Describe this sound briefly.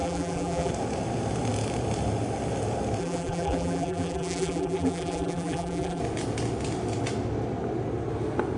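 Twin-wire flux-cored (FCAW-G) welding arc burning steadily in a vertical-up groove weld, a continuous hiss over a low rumble.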